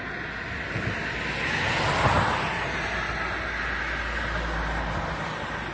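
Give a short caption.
A car driving past on the road.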